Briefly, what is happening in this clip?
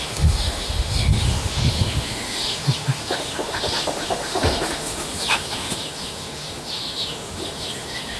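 A puppy and a Belgian Shepherd dog playing.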